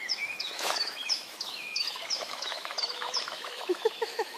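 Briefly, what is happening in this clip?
Songbirds singing over a steady outdoor hiss: a few falling chirps early on.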